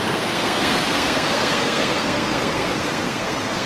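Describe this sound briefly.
Small surf washing onto a sandy beach: a steady rushing hiss that swells and eases.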